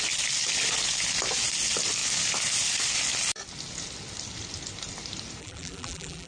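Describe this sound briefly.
Sliced onions sizzling in hot oil in a metal kadai.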